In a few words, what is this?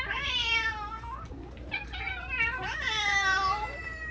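cat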